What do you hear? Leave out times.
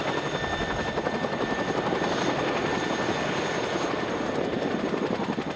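CH-47 Chinook tandem-rotor helicopters running, one hovering and one turning its rotors on the ground.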